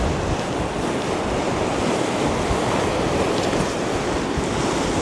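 Lake waves washing steadily against a rocky shoreline, with light wind on the microphone.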